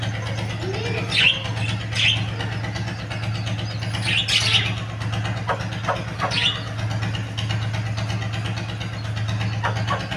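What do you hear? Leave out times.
Short, high budgerigar chirps, about six scattered through, over a steady low hum.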